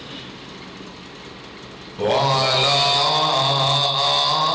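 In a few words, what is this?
chanting voice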